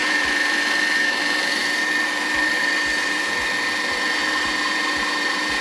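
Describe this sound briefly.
Vitek VT-3618 electric meat grinder running under load, forcing ground meat through its sausage-stuffing tube into a casing.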